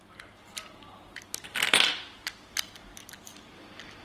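Small metallic clicks and clinks of .30 JSB Exact lead pellets being handled and pressed into the chambers of an FX Boss 9-shot rotary magazine, with a louder rattle of pellets about two seconds in.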